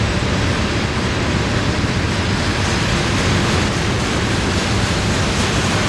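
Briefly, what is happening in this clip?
Norfolk Southern freight train of loaded garbage cars rolling past close by: a steady rumble and rattle of steel wheels on rail.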